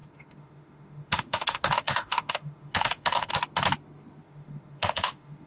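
Typing on a computer keyboard: a run of quick keystrokes about one and a half seconds in, a second run around three seconds in, and a short burst near the end.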